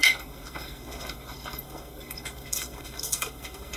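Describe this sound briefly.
Cutlery clinking against a dish a few times as food is eaten.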